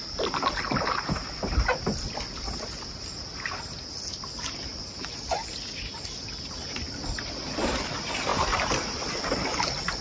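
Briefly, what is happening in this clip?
Canoe being paddled: paddle strokes dipping into and pulling through lake water with splashes and drips, over a steady high insect buzz.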